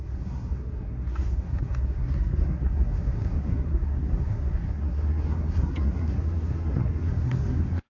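Steady low rumble of a vehicle in motion, with a few faint clicks over it; it cuts off abruptly near the end.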